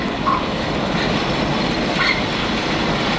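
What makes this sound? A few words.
diesel shunter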